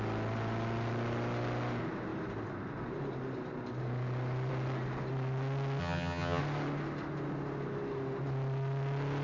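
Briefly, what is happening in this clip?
Alfa Romeo 147 JTD's four-cylinder turbodiesel engine running hard under racing load, loud. Its pitch falls and climbs again several times.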